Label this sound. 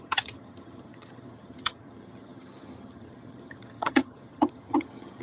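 die-cutting machine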